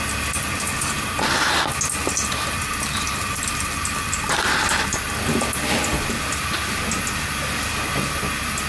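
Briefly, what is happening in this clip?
Cooking oil heating in a frying pan over a gas burner: a faint steady hiss with scattered small crackles.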